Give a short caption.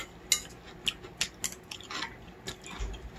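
Eating cold noodles in broth from a stainless steel bowl with wooden chopsticks: the chopsticks click against the bowl between chewing and several slurps.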